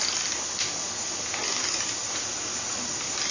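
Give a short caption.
Torque wrench ratcheting as it tightens the hub nut on a permanent-magnet alternator's shaft: a few scattered sharp clicks.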